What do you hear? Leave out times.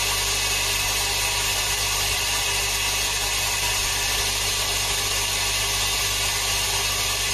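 Charles Austen ET80 linear diaphragm air pump running under power, a steady low hum over an even hiss.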